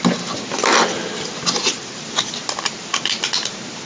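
Plastic Lego pieces clicking and tapping as they are handled: one sharper click about a second in, then a run of light clicks.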